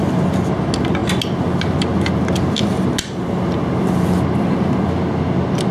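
A handful of sharp clicks and taps from an Antec case fan's plastic frame being handled and fitted to a liquid cooler's radiator, over a steady background hum.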